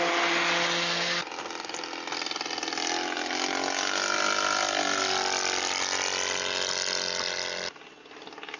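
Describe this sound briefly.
Saito FG-57T petrol boxer-twin four-stroke engine and 22x10 propeller on a 50cc-size radio-controlled Corsair in flight, its note sweeping up and down in pitch as the plane passes.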